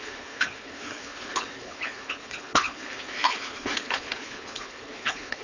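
A Shih Tzu puppy's paws stepping and paddling in shallow bathwater in a tub. It makes small, irregular splashes and ticks, about two a second.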